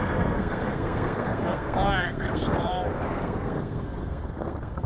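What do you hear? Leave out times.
Electric E-flite P-51 Mustang ASX radio-control plane flying past, its motor and propeller a faint whine that glides slowly up and down in pitch, heard under wind on the microphone.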